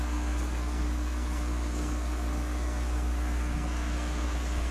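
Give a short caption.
Aquarium running with its air supply on: a steady low hum and a thin steady tone over an even hiss of air bubbling up through the water.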